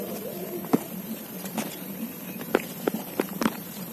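Handling noise from a hand working rice leaves close to the microphone: several sharp clicks and taps over a steady hiss, with a faint warbling call in the first second.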